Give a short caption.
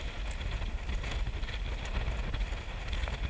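Wind buffeting the microphone in a small open boat: a steady low rumble.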